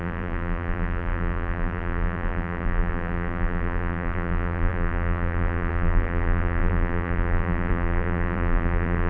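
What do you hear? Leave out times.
Steady layered pink-style sleep noise: a soft, deep rumble with no high hiss. It swells slowly louder over the first two-thirds.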